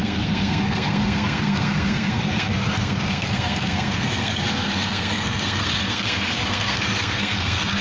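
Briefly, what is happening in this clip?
OO gauge model goods train running past on the track: a steady motor hum with wheel and track noise from the wagons.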